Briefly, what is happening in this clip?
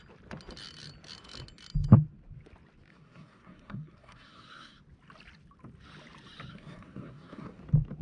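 Fishing reel being wound in short spells while a hooked fish is fought from a plastic kayak, with a few sharp knocks on the hull.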